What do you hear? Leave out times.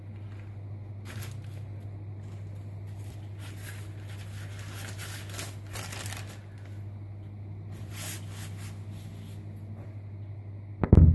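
Baking paper rustling and crinkling in irregular bursts as puff pastry is rolled up on it, over a steady low hum.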